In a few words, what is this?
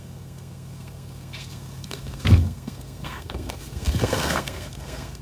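cat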